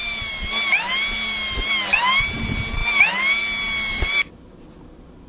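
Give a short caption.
Electric miter saw starting up with a rising whine and running at full speed, its pitch dipping and recovering several times as the blade cuts through a block of wood.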